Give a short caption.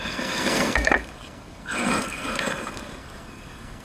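Traxxas E-Revo RC truck with a brushless Mamba motor running on gravel: a rising whine and gravel crunch as it comes close.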